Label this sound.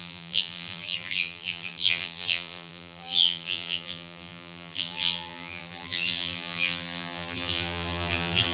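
monkey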